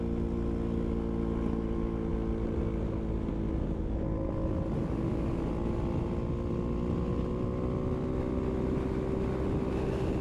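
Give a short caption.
Kawasaki KX450F single-cylinder four-stroke dirt bike engine running while being ridden, heard close up from the bike.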